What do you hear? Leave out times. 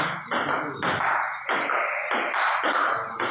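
Table tennis rally.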